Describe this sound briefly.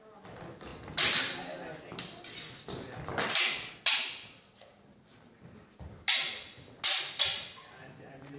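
Swords clashing in sparring.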